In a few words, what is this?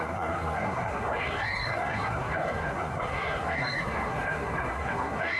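goose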